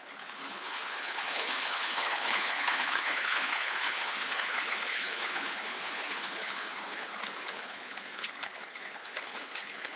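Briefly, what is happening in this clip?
HO scale model trains running on sectional track: a steady whir of wheels and motors with light, irregular clicking over the rail joints.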